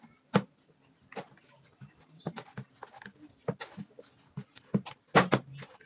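Hands kneading mandazi dough in a plastic basin: irregular soft slaps and knocks of dough and basin, with louder ones near the start and about five seconds in.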